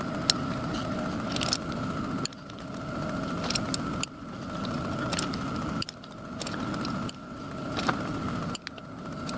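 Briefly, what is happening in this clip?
Steady machine hum with small metallic clicks and scratches as a scriber scores graduation lines into a metal dial set on a dividing head.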